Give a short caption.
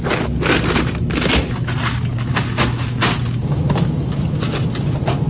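Cardboard boxes of frozen treats being slid and set onto freezer shelves: a run of irregular clacks and knocks over a steady low hum.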